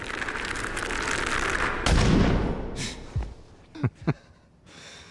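A rush of noise swells for about two seconds and ends in one loud, deep gunshot boom that rings out. Two short thuds follow about two seconds later.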